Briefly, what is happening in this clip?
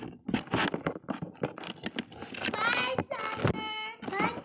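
Children's voices talking, too fast or muffled to make out.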